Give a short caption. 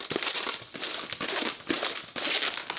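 Inflated long latex twisting balloon rubbing and squeaking under the hands as it is twisted into loops. There is a continuous rustle with many short squeaks and clicks.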